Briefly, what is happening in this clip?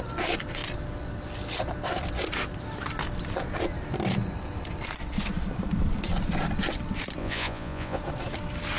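Fillet knife scraping and clicking along the rib bones of a large cubera snapper as the fillet is cut away from the rib cage: an irregular run of short, sharp ticks and scrapes.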